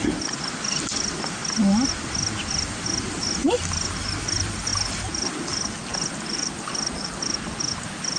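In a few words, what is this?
insect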